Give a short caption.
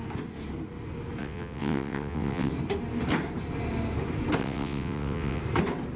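CAT 320D2 hydraulic excavator's diesel engine running steadily under load, while its steel bucket scrapes and knocks through broken asphalt and dirt in a string of irregular clanks and scrapes.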